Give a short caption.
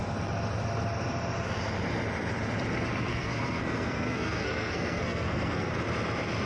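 Heavy diesel earthmoving machinery running with a steady, deep engine drone.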